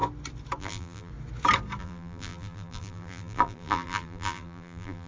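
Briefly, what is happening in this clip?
Scattered sharp clicks and knocks, about half a dozen, as a 2002 Nissan Maxima's old front electric engine mount is wrestled loose by hand and knocks against the surrounding parts, over a steady low hum.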